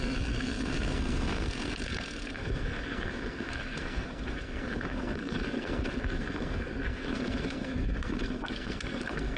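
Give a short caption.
Mountain bike being ridden along a dirt trail.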